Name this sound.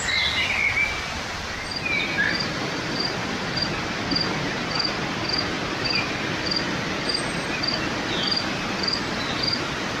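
insect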